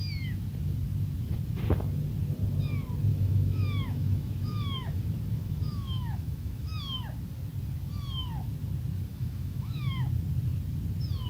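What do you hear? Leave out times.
Tiny kitten meowing over and over, a quick string of short high cries, each falling in pitch; the uploader takes it for an abandoned kitten calling for its mother because it is hungry.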